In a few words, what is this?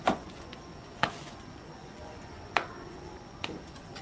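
dishes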